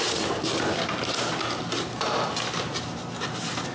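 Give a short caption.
Handling noise of a dial indicator being packed into its cardboard box: irregular rustling of paper and cardboard with small clicks.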